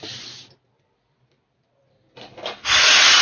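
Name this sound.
rustling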